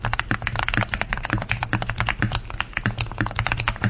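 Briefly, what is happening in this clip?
Typing on a Keychron Q1 aluminium mechanical keyboard with factory-lubed Gateron Pro Red linear switches, Cherry Notion PBT dye-sub keycaps and a tape mod: quick runs of key strokes.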